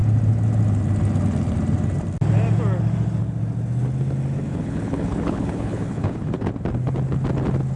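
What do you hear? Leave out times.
Car engine running on the road, heard from an open-topped car with wind buffeting the microphone.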